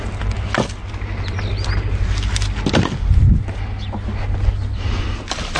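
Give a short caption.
Split firewood knocking and clattering as pieces are picked from a pile and stacked by hand, with a few sharp wood-on-wood knocks and a dull thud.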